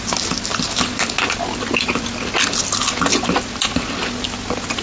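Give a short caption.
Close-up chewing and biting of a person eating mutton and rice by hand, with many short, sharp wet mouth clicks through the whole stretch.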